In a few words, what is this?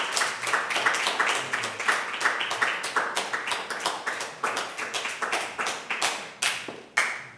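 applause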